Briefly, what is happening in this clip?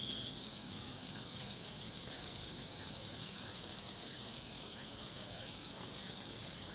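Rainforest insect chorus: a steady, high-pitched drone of calling insects, with scattered short chirps over it.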